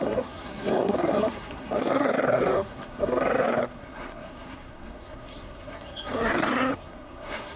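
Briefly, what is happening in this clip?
Honey badgers growling as they tussle over food.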